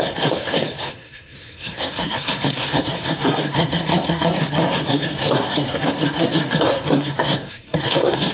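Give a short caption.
Wooden pestle grinding wet mint and coriander leaves against the inside of a clay mortar (kundi). It makes quick, continuous scraping and pounding strokes.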